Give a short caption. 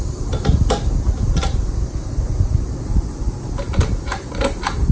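Hampton Bay Tripoli ceiling fan running, with an uneven low rumble and scattered sharp clicks.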